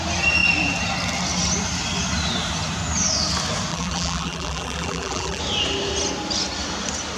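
Steady low outdoor background rumble with a faint hum, and a few short, high bird chirps that fall in pitch.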